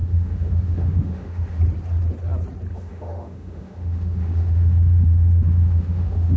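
Low, uneven rumble of wind on the microphone over a running boat outboard, dipping about halfway through and swelling again, with faint voices now and then.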